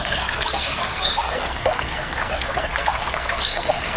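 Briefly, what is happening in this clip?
Steady trickling of running water, with brief high chirps now and then.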